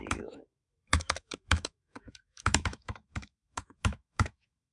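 Typing on a computer keyboard: a run of separate keystrokes, some in quick clusters, stopping about four and a half seconds in.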